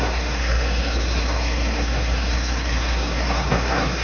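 Corded electric dog grooming clippers running with a steady hum.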